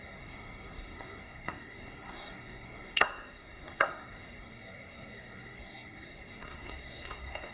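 Two sharp clinks about a second apart as crab meat is dipped against a small ceramic bowl of black pepper sauce. Soft crackling of eating follows near the end, over a steady high whine.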